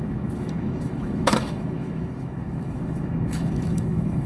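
A motorboat engine running steadily out on the water, a low drone, with one sharp knock about one and a half seconds in.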